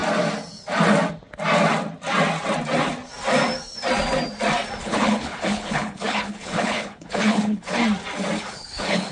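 Repeated rhythmic rubbing or scraping strokes, about one every three-quarters of a second.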